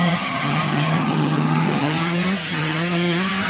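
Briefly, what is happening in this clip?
Dirt bike engine running hard under load as the bike climbs a dirt hill track.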